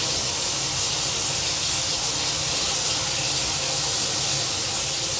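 Steady hiss from a lit gas stove with pots on the burners, with a faint low hum beneath.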